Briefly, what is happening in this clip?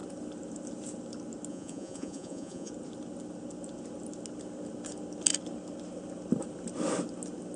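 A kitten lapping water from a pet drinking fountain.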